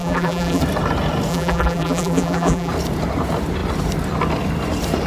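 Metal meat grinder grinding raw potato: a steady mechanical running with scattered small crunching clicks as the potato is forced through, and one sharper click a little under two and a half seconds in.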